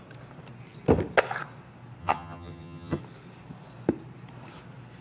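Hard plastic tumbler knocking and clicking as it is handled on a countertop: five sharp separate knocks, the loudest two about a second in.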